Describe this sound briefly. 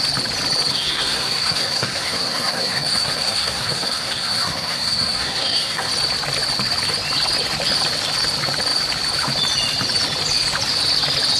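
Night-time chorus of crickets: a steady high trill.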